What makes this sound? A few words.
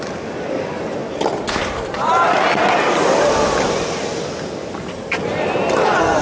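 tennis ball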